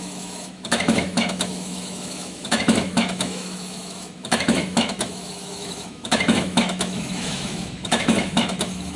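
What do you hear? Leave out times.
CNC hydraulic plate punching machine punching holes in a steel plate.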